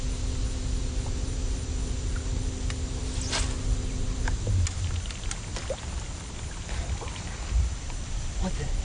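Bow-mounted trolling motor humming steadily, cutting off about halfway through, under a low wind rumble on the microphone. A few sharp clicks and a brief swish come from rod and reel handling during a cast.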